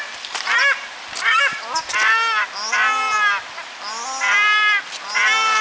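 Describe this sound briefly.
Paradise shelducks calling.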